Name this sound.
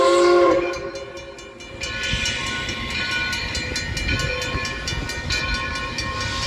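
steam locomotive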